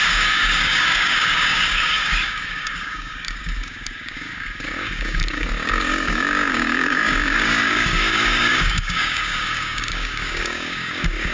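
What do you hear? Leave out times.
Motocross bike engine under race throttle, revving up and dropping back again and again as the rider accelerates and backs off, heard close from the rider's own bike.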